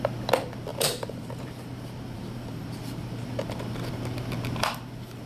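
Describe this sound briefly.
A small clear plastic hard case being handled and turned over: scattered sharp plastic clicks and knocks.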